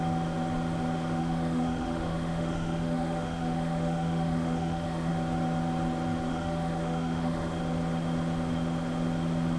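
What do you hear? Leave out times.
1957 Schlieren single-speed traction elevator car travelling in its shaft: a loud, steady hum with several held tones that does not change throughout.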